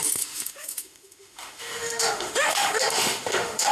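A dog whining and yipping in short, pitched calls that bend up and down. The dog falls quiet for about a second in the middle, then starts up again more densely. There is one sharp click at the start.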